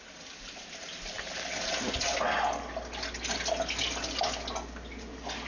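Water running from a tap into a stainless steel kitchen sink, with a few short knocks and clinks of things handled in the sink.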